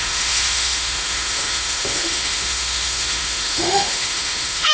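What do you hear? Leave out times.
Chopped fresh tomatoes and onions sizzling in a frying pan, stirred with a wooden spoon.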